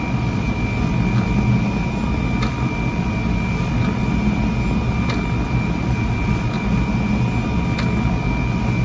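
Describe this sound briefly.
LEGO SPIKE Prime motors running with a steady high whine as they drive a mechanical bird's flapping wings.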